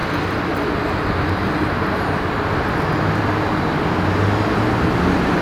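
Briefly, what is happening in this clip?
2TE116K twin-section diesel freight locomotive approaching and passing with its train. Its diesel engines run with a steady low note over the rolling noise of the train, growing louder as it nears.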